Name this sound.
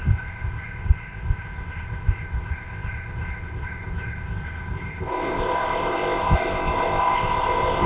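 train horn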